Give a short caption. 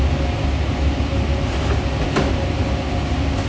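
Steady low machinery hum of a cruise ship's galley, ventilation and onboard machinery droning without pause.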